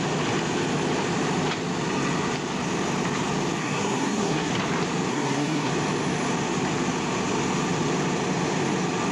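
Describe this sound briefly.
JCB backhoe loader's diesel engine running steadily at close range while the hydraulic backhoe arm digs.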